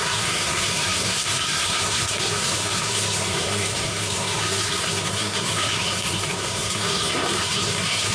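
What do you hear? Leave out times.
Whole fish frying in hot oil in a wok, a steady sizzling hiss, with a low steady hum underneath.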